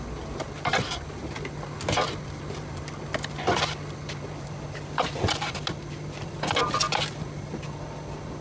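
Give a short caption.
Chopsticks and a spoon clicking and scraping against an air fryer basket and glass food containers as food is portioned out.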